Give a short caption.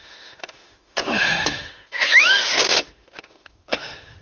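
Ingersoll Rand electric 1-inch impact wrench driving track roller bolts in two short runs.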